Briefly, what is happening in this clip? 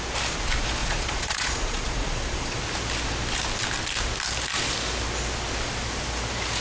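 Dry corn stalk and husks crackling as an ear of popcorn corn is picked, with a handful of sharp crackles and snaps over a low steady rumble.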